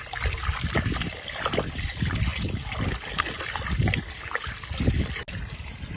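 Water from a garden hose spray nozzle running into a plastic bowl of raw chicken wings, splashing and trickling as a hand rubs the meat. A low rumble runs underneath.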